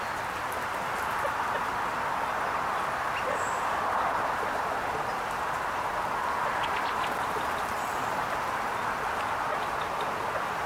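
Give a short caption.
A dove and California quail pecking seed off a wooden picnic table, a few scattered light clicks over a steady outdoor background hiss, with a few faint high chirps.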